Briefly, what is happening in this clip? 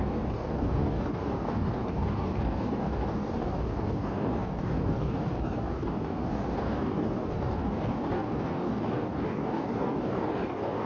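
A car driving at a steady speed: an even, loud rush of road and wind noise that holds the same level throughout.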